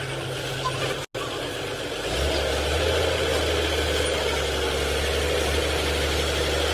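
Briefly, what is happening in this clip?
Machinery running steadily with a low hum.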